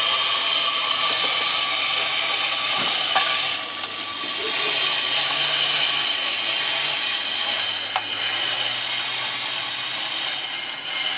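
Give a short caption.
Schylling tin Mechanical Robot toy: a few light clicks as it is handled.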